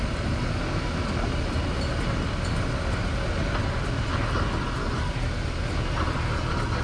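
Motorcycle engine running steadily at cruising speed, under the noise of wind and tyres on a gravel road.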